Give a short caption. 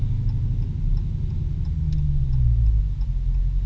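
Dodge Challenger SRT Hellcat's supercharged 6.2-litre HEMI V8 idling with a steady low rumble, heard from inside the cabin.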